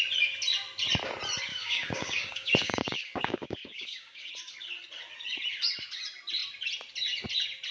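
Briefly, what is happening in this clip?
Caged budgerigars and cockatiels chirping and squawking without a break, in dense high chatter.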